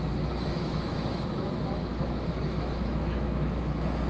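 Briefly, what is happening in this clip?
Steady outdoor background noise: a constant low rumble with a faint hiss and no distinct events.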